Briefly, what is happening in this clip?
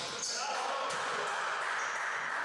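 Sounds of a basketball game in a large gym: a ball bouncing on the wooden court, with players' voices calling out, echoing in the hall.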